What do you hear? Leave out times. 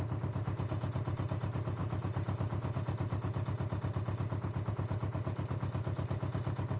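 Canal narrowboat's engine running steadily under way, heard on board: a low, even, rapid beat that holds constant.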